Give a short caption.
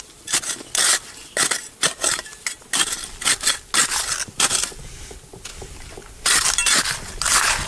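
Stones and metal clinking, knocking and scraping in quick, irregular strokes.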